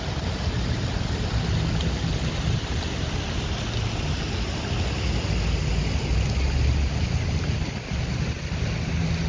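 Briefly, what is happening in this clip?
Outdoor water fountain splashing steadily, with an uneven low rumble underneath.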